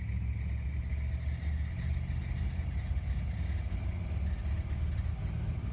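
Steady drone of a 1957 Ford's 312 Y-block V8 with four-barrel carburettor and Fordomatic automatic, together with road and tyre noise, heard from inside the cabin as the car gathers speed to about 40 mph.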